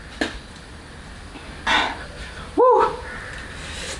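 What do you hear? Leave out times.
A person sipping coffee from a paper cup.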